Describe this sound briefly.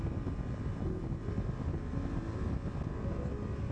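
A 2023 Honda Transalp's 755 cc parallel-twin engine running steadily under way, with wind rushing over the microphone.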